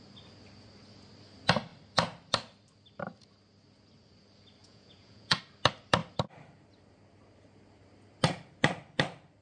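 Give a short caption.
A blade chopping in quick bursts of three to five strikes, with pauses between the bursts.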